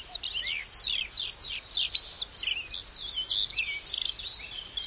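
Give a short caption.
Several songbirds singing and twittering at once, a chorus of short whistles and trills.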